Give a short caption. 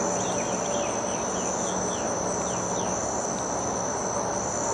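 Outdoor insect chorus, a continuous high-pitched pulsing drone like crickets.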